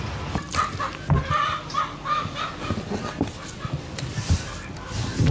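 Knife work on a whole cow head on a plastic tabletop, with two dull thumps as the heavy head is shifted on the table, about a second in and louder near the end. Between them comes a run of short pitched animal calls, about four a second.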